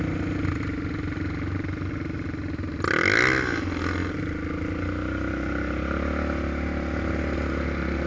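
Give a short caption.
Suzuki LT-Z400 quad's single-cylinder four-stroke engine running steadily under the rider.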